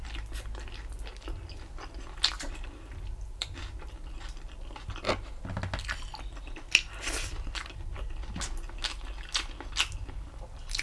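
Close-miked chewing, biting and wet lip-smacking of a person eating stewed pork feet (balbacua), in irregular clicks and smacks, over a steady low hum.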